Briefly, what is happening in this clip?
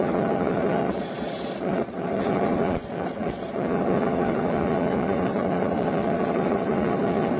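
Bench grinding wheel running with a steady motor hum.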